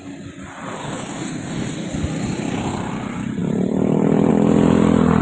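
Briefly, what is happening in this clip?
An engine passes by.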